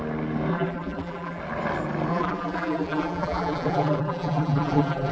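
Helicopter flying overhead, a steady drone of rotor and engine that grows louder in the second half as it passes closer.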